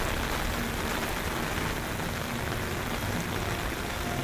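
Heavy hurricane rain falling in a steady hiss, with wind rumbling on the microphone.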